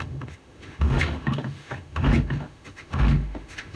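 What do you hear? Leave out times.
A washing machine motor's plastic magnet rotor being turned by hand.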